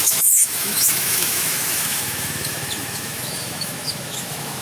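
Baby monkey squeaking: a few short, high-pitched squeaks in the first second or so, over a steady low background hum.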